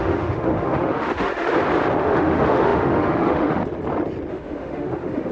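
Wind buffeting the microphone with the engine and road noise of a moving vehicle underneath, a loud, steady rumble.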